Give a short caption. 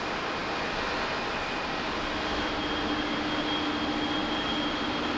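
Jet engines of a landed Boeing 777-200 airliner running as it rolls out and slows on the runway: a steady rushing noise.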